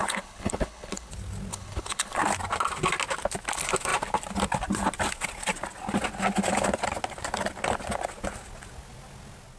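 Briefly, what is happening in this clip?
Clear plastic packaging crinkling and rustling, with irregular clicks and taps, as hands unwrap a cable from its bag and handle the cardboard box.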